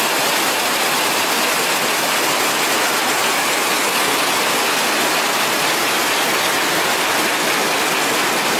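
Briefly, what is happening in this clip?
Steady, even hiss-like din of factory machinery running on the production line.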